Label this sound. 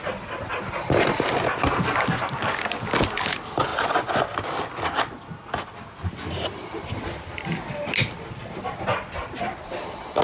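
dog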